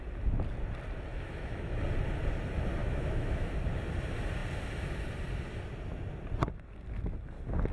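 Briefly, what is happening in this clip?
Typhoon wind buffeting the microphone with a heavy rumble, over large storm waves breaking and surging in foam against a rocky sea cliff. The surf swells and eases in waves.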